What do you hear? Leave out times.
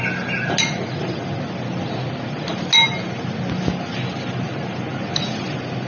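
Metal spoon clinking against a glass bowl while stirring flour, sugar and water into batter. There are about five sharp, ringing clinks spread through the stirring.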